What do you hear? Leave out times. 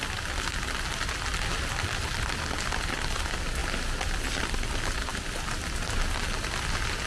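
Steady, fairly heavy rain falling, with many individual drops ticking close by over a low rumble.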